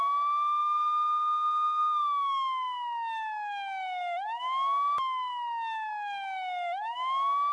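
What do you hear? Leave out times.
A siren wailing in a slow repeating cycle.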